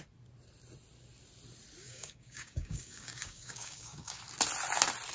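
Clear plastic shrink wrap being torn and peeled off a cardboard punchboard sheet, crinkling and crackling. It grows louder in the second half, with a few sharp crackles near the end.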